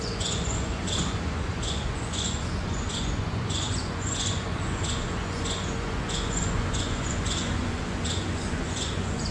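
White-bellied drongo calling: a steady series of short, high notes, about two a second.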